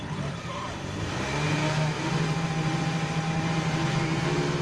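Two 100cc single-cylinder commuter motorcycle engines revving hard together, climbing about one and a half seconds in and then held high and steady as the bikes pull against each other on a tow rope.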